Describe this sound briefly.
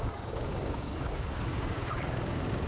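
Go-kart engine running hard at racing speed, heard from a helmet-mounted camera on the driver.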